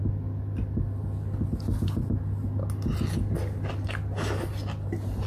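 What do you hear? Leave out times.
A person chewing a mouthful of raw shredded white-cabbage salad, crunching in many short, irregular clicks, over a steady low hum.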